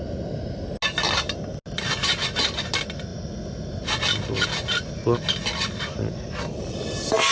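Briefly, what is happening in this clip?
Coriander seeds rattling and scraping against a dry stainless-steel frying pan as they are stirred, in short irregular spells.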